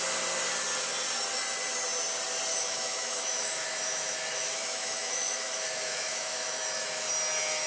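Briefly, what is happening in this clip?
A few light clicks of wood being handled.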